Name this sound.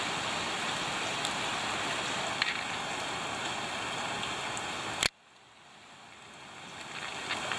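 rain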